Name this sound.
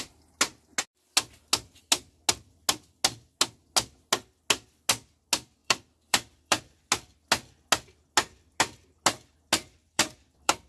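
hammer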